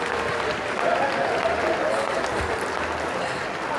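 Audience applauding, with five sharp louder claps close by, about two-thirds of a second apart.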